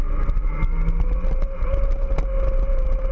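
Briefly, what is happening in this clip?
Kawasaki ZX-14R's 1441 cc inline-four engine running on the move, with heavy wind buffeting on the camera microphone.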